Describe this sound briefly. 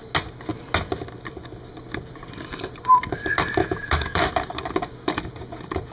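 Screwdriver driving a small screw into the plastic handle of a bug zapper racket, heard as irregular clicks and short scrapes of metal on plastic along with handling of the casing.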